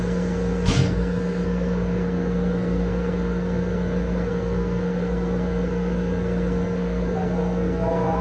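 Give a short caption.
Steady hum and drone of a Long Island Rail Road M7 electric railcar, heard inside its small restroom.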